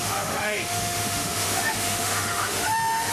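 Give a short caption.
Motorboat engine running at a steady drone, with wind buffeting the microphone.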